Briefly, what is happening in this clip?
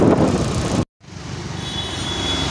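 Wind buffeting the microphone over road noise from a moving vehicle.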